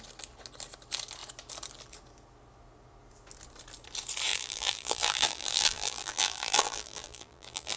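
Foil wrapper of a Pokémon Fusion Strike booster pack crinkling in short bursts as it is handled, then torn open and crinkling steadily for a few seconds as the wrapper is pulled apart from around the cards.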